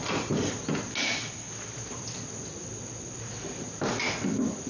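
A wooden machinist's tool chest, an H. Gerstner & Sons with a leatherette covering, being opened. A few short clicks and knocks of its latches and lid come in the first second or so, the sharpest about a second in. Another cluster of knocks comes near the end.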